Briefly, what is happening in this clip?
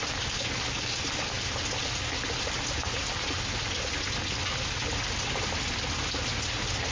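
Steady rainfall.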